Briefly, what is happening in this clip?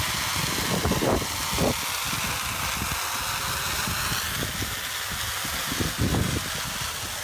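Garden hose spraying water onto an air-conditioner filter: a steady hiss whose tone wavers as the spray shifts, with occasional low thumps.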